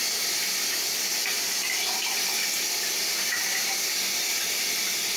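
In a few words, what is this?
water tap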